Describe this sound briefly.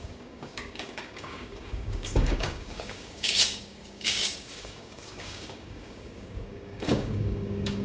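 Kitchenette cupboard and fridge-freezer doors being opened and shut: scattered clicks and knocks.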